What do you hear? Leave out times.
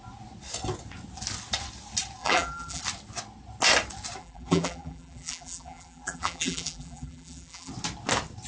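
Irregular light clicks and knocks from metal dishes and a plastic water jug being handled.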